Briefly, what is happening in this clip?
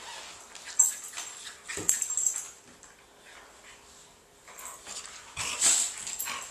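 Two dogs play-wrestling on a hardwood floor.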